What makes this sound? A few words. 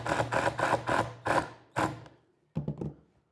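cordless drill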